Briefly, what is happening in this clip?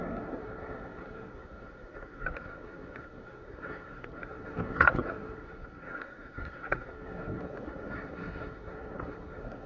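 Snowboard sliding and turning through deep, tracked powder snow: a rushing hiss of snow under the board that swells and fades with each turn, with wind on the microphone. A few sharp knocks.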